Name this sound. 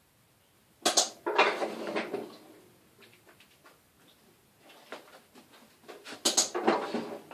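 metal station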